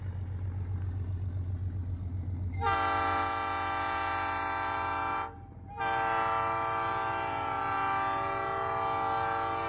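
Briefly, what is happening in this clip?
Durango & Silverton steam locomotive whistle blowing four blasts, long, long, short, long, the grade-crossing signal, each a steady chord of several tones. A steady low rumble runs underneath.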